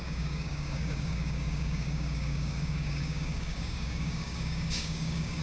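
Vehicle engine running steadily with a loud low hum while climbing a mountain road, heard from inside the vehicle. A brief hiss comes about four and a half seconds in.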